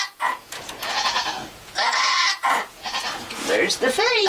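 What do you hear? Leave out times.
Nigerian Dwarf doe in hard labour, crying out over and over as she pushes.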